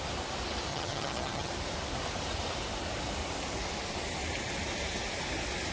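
Rifle Falls, three falls of water pouring down a cliff: a steady, even rush of falling water.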